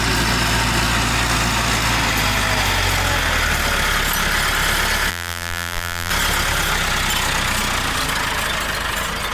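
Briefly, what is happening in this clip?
Farm tractor's diesel engine running steadily under load as it pulls a zero-till seed drill through rice stubble.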